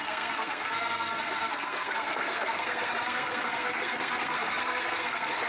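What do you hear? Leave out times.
A 1.5 hp Sattley hit-and-miss engine being spun over by a tractor's V-belt in an attempt to start it, together with the tractor engine driving it.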